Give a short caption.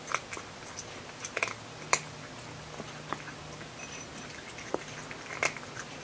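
A cat chewing its food, irregular sharp crunches coming in small clusters.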